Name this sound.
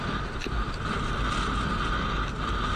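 wind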